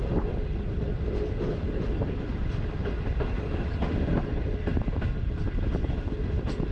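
Passenger coaches of an express train running at speed on the rails, heard from the coach door. A steady, heavy wheel-and-track rumble with a faint steady hum and scattered clicks of the wheels over rail joints.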